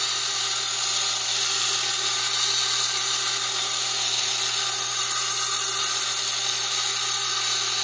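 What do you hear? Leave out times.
Small wet diamond-blade saw cutting through an agate: a steady grinding hiss over a constant motor hum.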